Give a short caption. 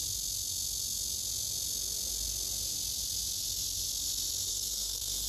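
Male cicadas singing.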